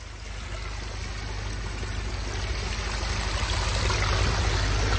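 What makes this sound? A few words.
stream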